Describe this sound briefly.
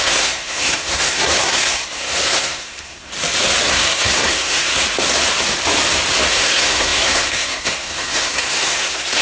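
Bubble wrap crinkling and rustling as it is pulled and worked off a compound bow, with a few sharp crackles among the steady rustle.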